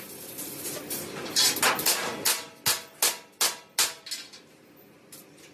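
A rising arc-welding hiss, then about eight quick hammer blows on the steel tank over some two and a half seconds, each ringing briefly, before the hiss carries on more quietly.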